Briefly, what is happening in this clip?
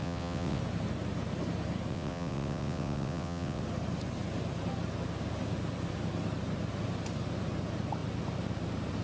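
Fast mountain river rushing over rocks in a steady roar of water, with a low, even hum of the trucks' diesel engines running underneath.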